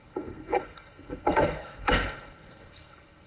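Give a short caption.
Sealed trading-card boxes being handled and set down on a tabletop: a series of knocks and thumps.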